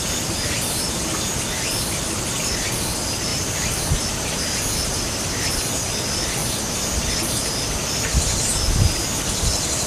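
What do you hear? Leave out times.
Insects chirring steadily in high thin tones.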